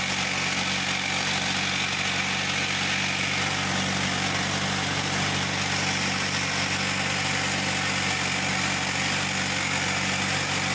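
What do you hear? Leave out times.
Mahindra 415 DI tractor's four-cylinder diesel engine running steadily under load while driving a Gyrovator rotary tiller.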